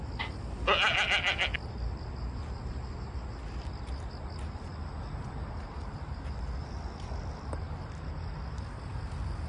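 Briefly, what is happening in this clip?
Insects trilling steadily, a high pulsing drone, with a low rumble underneath.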